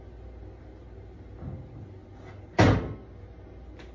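A single sharp knock about three quarters of the way through, with a softer bump about a second before it, over a faint steady low hum.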